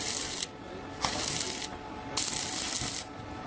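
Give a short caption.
Stick (arc) welding on a steel tube frame.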